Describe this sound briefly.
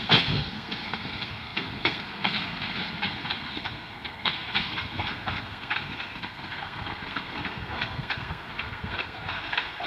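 Siemens Desiro diesel multiple unit passing, its wheels clicking over the rail joints in quick irregular succession over a steady rumble.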